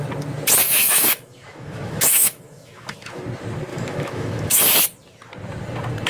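Three short, loud bursts of sharp hiss about two seconds apart, with a fainter fourth near the end, over a steady low hum.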